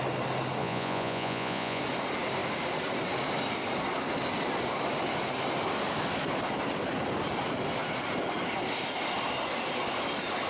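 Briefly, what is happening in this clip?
KAI diesel-electric locomotive hauling a container freight train, approaching and passing at speed.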